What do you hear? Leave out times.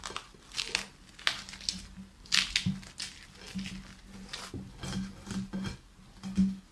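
Plastic cling film crinkling and crackling in an irregular run as it is peeled off a bowl of risen dough.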